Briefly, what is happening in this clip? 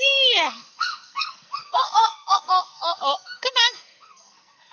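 Labrador puppies whining and yelping in repeated high-pitched cries.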